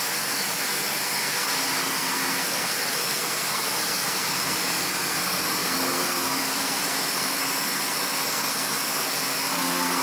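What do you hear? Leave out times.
CNC machining center end-milling 16MnCr5 steel with a 16 mm cutter at 1600 rpm.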